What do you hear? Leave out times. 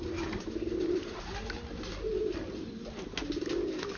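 Domestic pigeons cooing continuously in repeated rising-and-falling coos, with scattered wing flaps.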